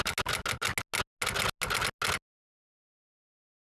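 A quick, irregular run of about ten short clicks and ticks over the first two and a half seconds, then dead silence.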